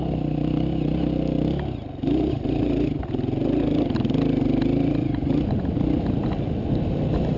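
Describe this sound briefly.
Enduro dirt bike engine heard from on board, revving up and down continuously as the bike is ridden over a dirt course, its pitch rising and falling with the throttle.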